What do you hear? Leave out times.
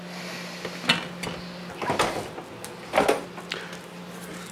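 Kitchen handling sounds: a lidded stainless frying pan set down on a glass-ceramic cooktop, with several other separate knocks and clunks of cupboards or cookware. A steady low hum runs underneath.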